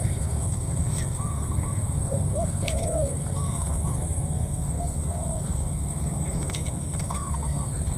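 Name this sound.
animal call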